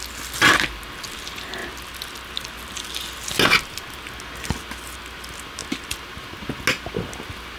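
Whole roast chicken being pulled apart with gloved hands and a fork: faint squishy tearing and small ticks, with three short louder sounds, about half a second in, near the middle and about six and a half seconds in.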